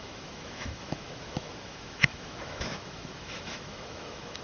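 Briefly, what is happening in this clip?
A Jack Russell terrier snuffling as she plays with a toy ball.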